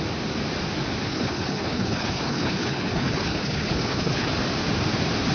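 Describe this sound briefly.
Heavy ocean surf breaking and washing over a rocky shore, a continuous rushing roar of whitewater.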